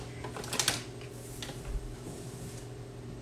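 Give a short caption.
A metal box grater being handled at a kitchen counter.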